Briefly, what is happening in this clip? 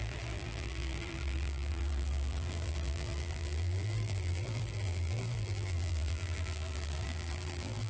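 Suzuki GSX-R750 inline-four engine idling through its freshly fitted stock full exhaust.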